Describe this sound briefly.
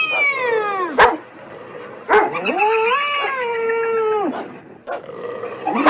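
A dog howling and yipping together with a cat yowling.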